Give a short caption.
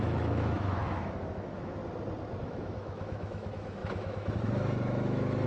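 Motorcycle engine running under way, with wind rushing past.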